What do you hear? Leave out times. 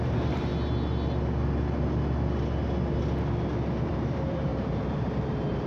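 Cabin sound of a MAN Lion's Classic city bus under way, its CNG engine and Voith DIWA automatic gearbox running.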